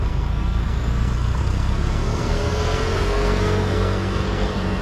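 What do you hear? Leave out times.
City street traffic: a steady low rumble of engines.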